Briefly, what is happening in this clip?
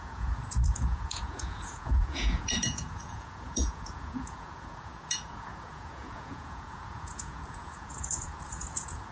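Irregular crisp clicks and taps as a serrated knife cuts small gel beads and the beads clink against a ridged glass dish, over a faint steady hiss.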